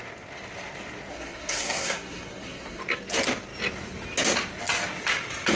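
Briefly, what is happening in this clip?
Steel bars and tools clinking and knocking against the steel locking jaws and kingpin opening of a truck fifth wheel plate. A short rattle comes first.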